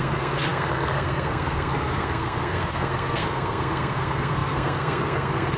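A motor running steadily with a low, even hum that starts just after the beginning, over a background haze, with a few faint clicks.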